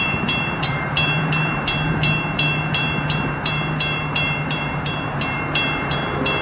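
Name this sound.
crossing bell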